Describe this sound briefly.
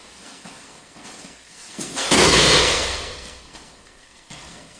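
Roundhouse kicks landing on a handheld kick shield.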